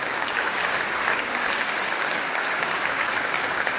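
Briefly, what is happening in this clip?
A large audience applauding steadily, a dense, even clapping that does not let up.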